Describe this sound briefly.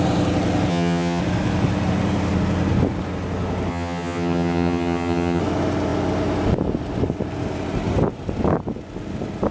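The carbureted 460 V8 of a 1977 Lincoln Continental Town Car idles steadily shortly after a cold start, heard from behind the car.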